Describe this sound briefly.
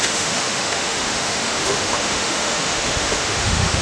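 Steady outdoor rushing noise with low gusts of wind buffeting the microphone, and a few faint clicks of dry sticks being laid.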